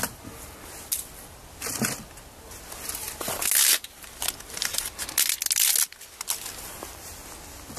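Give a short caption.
Dry crackling and crinkling in irregular bursts as sheets of dried kelp are handled, broken and laid on top of the pot.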